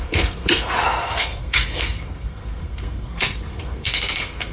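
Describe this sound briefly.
Ratchet wrench tightening the cylinder head bolts on a Toyota 22R engine: short runs of rapid ratchet clicks between sharp metallic knocks and clinks of the tool on the bolts.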